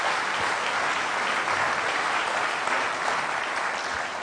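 An audience applauding steadily, welcoming a speaker to the stage.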